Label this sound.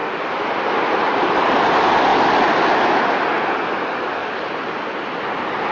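rushing noise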